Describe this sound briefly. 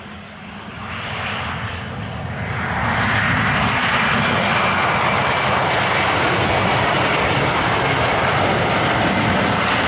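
Airbus A320-200's CFM56 turbofan engines on landing approach, a steady engine noise with a thin whine that slowly grows louder as the jet nears.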